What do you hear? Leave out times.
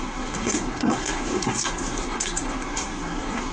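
Close-miked eating of spaghetti.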